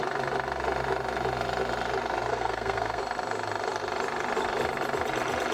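Benchtop drill press running, its bit drilling a centre hole through a PVC pipe cap held in pliers. The motor gives a steady hum, and the low part of the sound shifts about three and a half seconds in.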